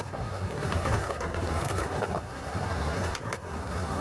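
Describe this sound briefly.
A heart-monitor beep that holds on as a long, unbroken flatline tone.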